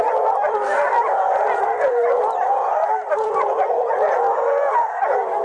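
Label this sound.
dog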